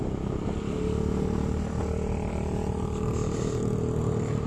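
Small motorcycle engine running at a steady, even note while riding, heard from on the bike.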